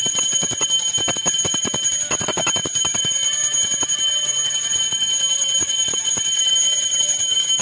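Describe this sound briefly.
Pooja hand bell rung continuously during the aarti.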